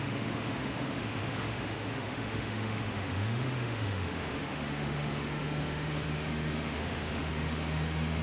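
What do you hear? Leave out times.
Heavy rain pouring in a steady hiss.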